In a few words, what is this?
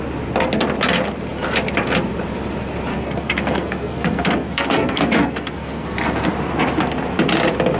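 chain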